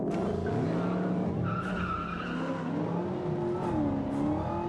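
V8 muscle cars launching hard from a standstill, engines revving high with tyres squealing as they spin for grip. The sound comes in suddenly a moment in and stays loud.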